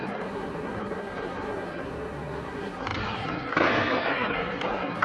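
Sports-hall crowd at a table tennis match: low background murmur, then a sudden burst of cheering and clapping a little past halfway that fades away, echoing in the large hall. A single sharp click comes near the end.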